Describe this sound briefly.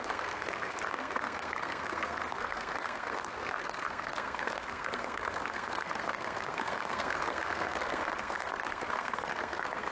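A large stadium crowd applauding steadily: dense, unbroken clapping that keeps an even level throughout.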